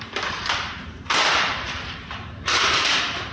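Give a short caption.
Toy foam-dart blaster being primed and fired: three sharp snaps.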